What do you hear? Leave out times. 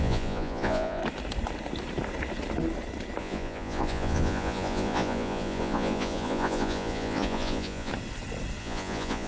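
Mountain bike being ridden over a rough trail: steady rolling tyre noise with a low rumble, broken by frequent sharp clicks and rattles from the bike.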